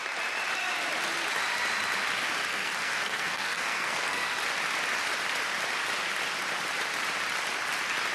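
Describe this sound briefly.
Audience applauding, starting suddenly and holding steady.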